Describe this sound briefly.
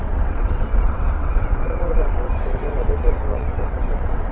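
Steady rumble of jet airliner engines as the aircraft runs through its takeoff roll.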